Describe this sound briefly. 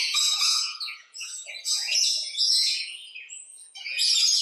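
Wild birds calling.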